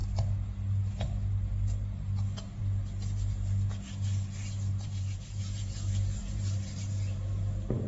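Hands pinching soft bread dough shut over a filling and rolling it into a ball: faint rubbing and small clicks of fingers on the dough, over a steady low hum.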